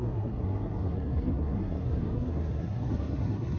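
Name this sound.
freight train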